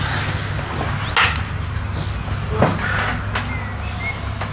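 Two sharp knocks over a steady low hum, the first and louder about one and a half seconds in, the second about a second and a half later.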